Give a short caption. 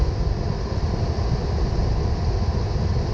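Steady low rumble and air noise on a Boeing 777 flight deck while the aircraft taxis.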